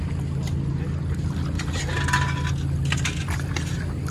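An engine running steadily with a low, even hum. A few clicks and a brief high tone come about two seconds in.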